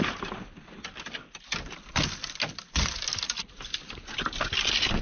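Dry dead branches rustling and cracking as a stick is pulled and broken out of a tangle of brush, with irregular sharp snaps, the loudest about two and a half seconds in.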